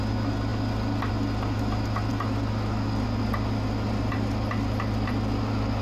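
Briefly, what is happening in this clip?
Main bearing caps in a Toyota 2JZ engine block, rocked by hand, clicking back and forth in irregular small clusters over a steady low hum. The clicking is the sign that the caps are loose in their registers, a fault of the engine build.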